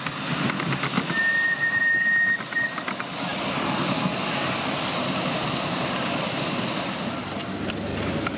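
Miniature live-steam locomotive hauling passenger cars of riders along the track, wheels rumbling and clicking over the rails, louder as it draws near toward the end. A steady high-pitched tone sounds for about a second and a half near the start.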